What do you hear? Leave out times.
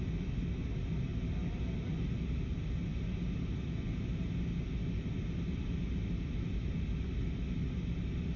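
Steady cabin noise of a jet airliner in flight from a window seat: an even engine and airflow rush, strongest in the low end, unchanging throughout.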